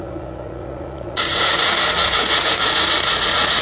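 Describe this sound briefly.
YesWelder gasless flux-core MIG welding arc with .030 flux-core wire at a wire feed speed of 420, running one long continuous bead on 1/8-inch plate.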